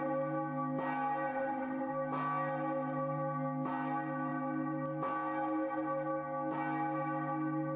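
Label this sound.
church bell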